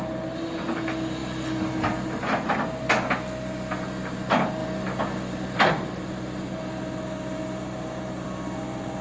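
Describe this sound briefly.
Komatsu PC200 LC excavator's diesel engine running under hydraulic load, its note rising and falling as the arm and bucket work.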